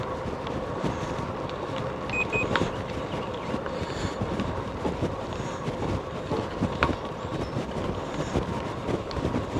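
Road bike rolling along a tarmac trail: steady tyre noise with the bike's occasional light clicks and rattles over the surface.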